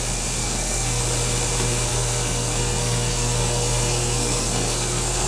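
Central air conditioner's outdoor condensing unit running steadily, a low hum under an even rushing noise, with a faint steady tone joining about half a second in. The system is settling back down after restarting.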